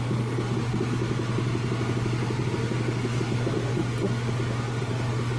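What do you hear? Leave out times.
A steady low hum of background noise.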